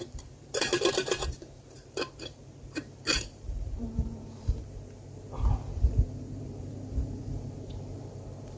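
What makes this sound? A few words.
kettle pouring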